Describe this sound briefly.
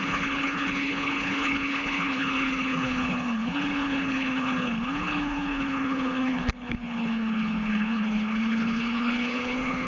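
Motorcycle engine at track speed heard from an onboard camera, with the rush of wind over the bike.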